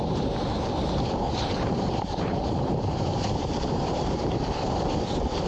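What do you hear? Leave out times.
Sea water rushing and splashing around a waterproof action camera at the surface of the surf, with wind buffeting its microphone: a steady, deep rushing noise.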